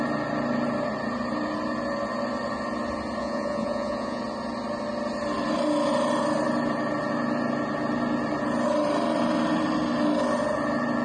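Flat-disc shear sharpener running with a steady hum while a curved grooming-shear blade is held freehand on the spinning disc to grind a small bevel. The sound swells louder briefly three times, about halfway through and twice near the end.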